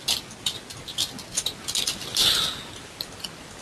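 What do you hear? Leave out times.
Computer keyboard typing in irregular runs of key clicks, mixed with a few mouse clicks.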